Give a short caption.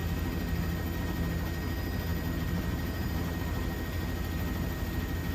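Steady, unchanging low drone of aircraft engines, with a faint constant high whine over it.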